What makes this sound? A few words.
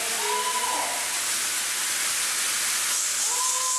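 fire extinguisher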